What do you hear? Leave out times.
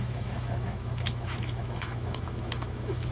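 Newborn English Mastiff puppies mouthing and nuzzling each other, making faint scattered wet smacks and clicks.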